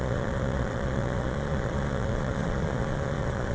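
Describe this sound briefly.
Cessna Grand Caravan's PT6A turboprop engine and propeller running steadily, heard inside the cockpit: an even drone with one held whine.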